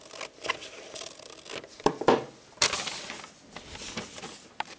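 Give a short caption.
Scissors snipping through a sheet of paper in short, irregular cuts, with the paper rustling and crinkling as it is turned in the hands.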